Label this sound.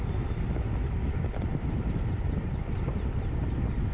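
wind noise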